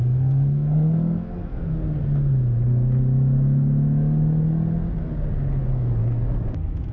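A 1999 Acura Integra LS's 1.8-litre four-cylinder engine under way, heard from inside the cabin, running smoothly now that its misfire has been cured with a new distributor cap, rotor and plug wires. The engine note climbs, drops back about one and a half seconds in, climbs again and holds, then eases off near the end.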